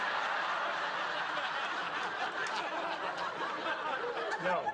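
A studio audience laughing: one long, steady wave of crowd laughter that dies away near the end.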